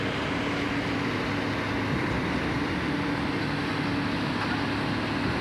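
Steady drone of construction-site machinery, an even noise with a constant low hum.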